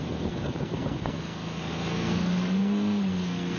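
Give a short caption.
Motorboat engine towing a wakeboarder.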